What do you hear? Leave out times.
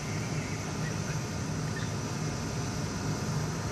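Fire engine's engine running steadily at a hydrant hookup, a low hum.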